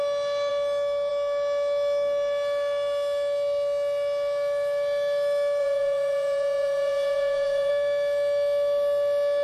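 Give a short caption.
H.O.R. Siro-Drone outdoor warning siren sounding the full alert signal of a tornado siren test: a loud, steady, unwavering tone with several overtones.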